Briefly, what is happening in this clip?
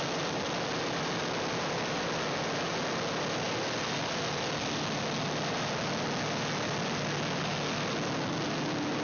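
Gazelle light aircraft's engine and propeller running steadily in cruise, heard from inside the cabin as an even drone with a hiss of airflow.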